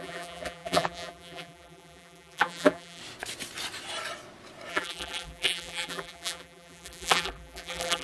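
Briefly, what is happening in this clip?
Plastic shrink-wrap crinkling and tearing as it is pulled off a jigsaw puzzle box, amid irregular rustles and taps as the cardboard box is handled.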